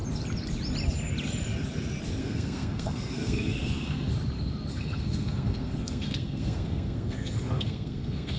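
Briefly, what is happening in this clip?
Outdoor lake ambience: a steady low background rumble.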